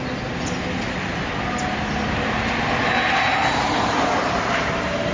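Road traffic noise: a steady low rumble of vehicles, with one passing by with a rising and falling hiss of tyres about three seconds in.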